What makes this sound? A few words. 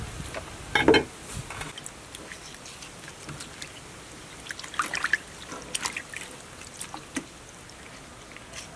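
cleaver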